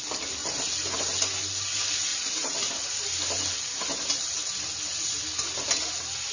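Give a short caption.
Sliced onions hitting hot oil in a kadhai and frying with a steady sizzle that starts suddenly, while a spatula stirs them, scraping and clicking against the pan many times.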